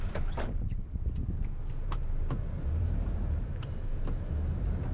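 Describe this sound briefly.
Front-lift rubbish truck's diesel engine running, heard from inside the cab as a steady deep rumble with a few clicks.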